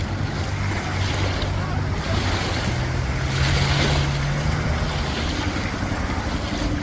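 Outboard motor of a small fishing boat running as the boat pulls away across the water, its hum rising in pitch about three seconds in. Wind buffets the microphone and small waves lap at the shore.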